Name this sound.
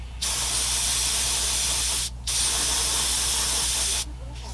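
airbrush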